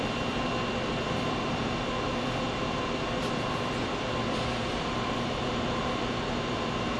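Steady background hum and hiss with a few faint steady tones, unchanging throughout and with no distinct event.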